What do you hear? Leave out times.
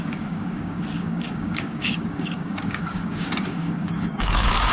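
WLtoys 12428 RC car driven in repeated short bursts of throttle by a drill motor fitted in place of its own: motor and gear drivetrain whirring with a thin high whine.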